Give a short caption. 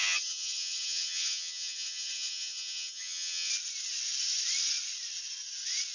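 Angle grinder with a cutting disc cutting a slot into steel flat bar, running steadily under load.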